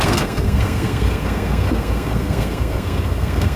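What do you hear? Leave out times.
Steady low rumble of a sport-fishing boat under way.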